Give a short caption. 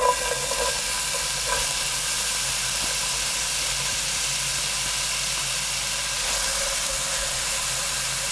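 Chopped onion frying in hot olive oil in a stainless steel pan. After a few light knocks.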